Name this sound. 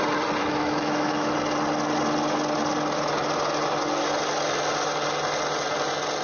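drill press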